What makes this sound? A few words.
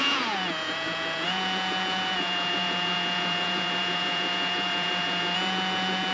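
drill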